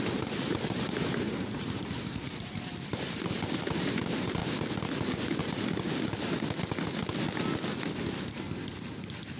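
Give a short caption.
Aerial fireworks bursting overhead: a dense, continuous crackle of many rapid pops.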